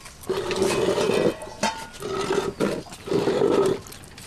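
An animal calling in a few drawn-out calls of half a second to a second each, with a few light clicks between them as boiled eggs are peeled.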